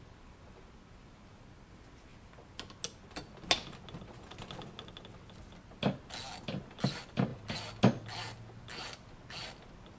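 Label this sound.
ratchet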